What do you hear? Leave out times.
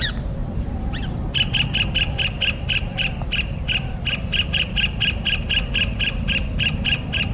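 Kingfisher calling.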